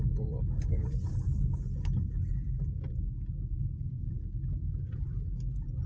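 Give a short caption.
Car cabin rumble from tyres and suspension crawling over broken, gravel-like asphalt full of potholes.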